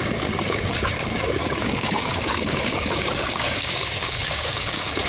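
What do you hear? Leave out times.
Steady gush of water from a hose pouring into a plastic basin packed with small fish, with hands stirring and sloshing the fish through the water to rinse them.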